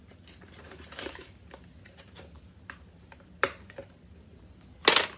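Hands handling a plastic X-Shot toy sniper blaster and its foam darts: scattered light clicks, taps and rustles, with a louder rustling scrape about five seconds in.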